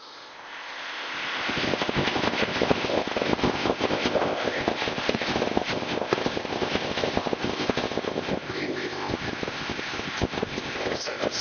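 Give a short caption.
Galaxy box fan starting up on its newly replaced switch: a few clicks in near-quiet.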